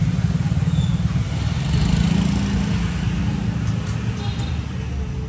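A vehicle engine running close by: a low, pulsing rumble that swells about one and a half seconds in and eases off slightly near the end.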